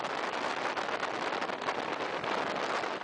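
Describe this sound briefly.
Steady rush of wind buffeting the microphone held out of a moving train's window, with the train's running noise underneath.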